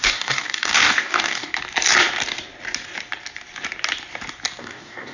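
Foil wrapper of a Panini Prizm basketball card pack crinkling and crackling as it is torn open and handled. The sharpest crackles come about one and two seconds in, and the crinkling dies away toward the end.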